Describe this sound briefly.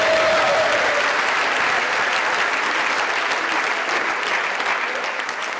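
Audience applauding.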